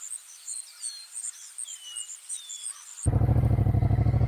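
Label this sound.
motorcycle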